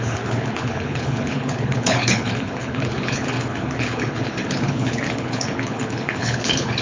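Cooking oil heating on a hot cast-iron dosa tawa, sizzling with a steady fine crackle. Two louder clinks come about one and a half seconds in and near the end.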